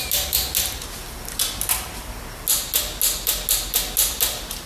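Ratchet of a torque wrench clicking in quick runs, about four clicks a second with a short pause about a second in, as the roller-rocker adjusting nuts are tightened and their torque checked.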